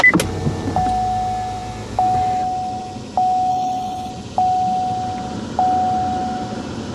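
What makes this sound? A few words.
car engine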